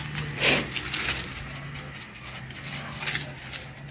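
Young Vietnamese hunting dogs moving about in dry leaf litter, with a few short, sharp rustles and scuffs. The clearest comes less than a second in.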